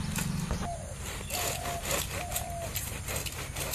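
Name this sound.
animal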